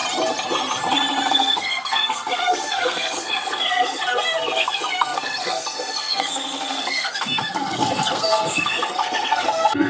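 Rapid, high, squeaky chirps and warbles from a kathputli puppeteer's mouth reed (boli), voicing the string marionette.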